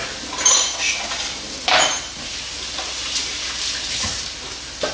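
Kitchen utensils and dishes being handled on a benchtop: a light metallic clink under a second in, a sharp clack about two seconds in, then a few lighter knocks.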